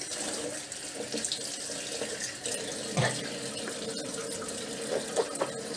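Bathroom tap running water into a sink, with a sharp knock about halfway through.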